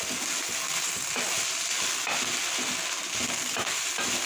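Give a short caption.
Beaten eggs sizzling in a hot wok of fried rice while a wooden spatula scrambles them.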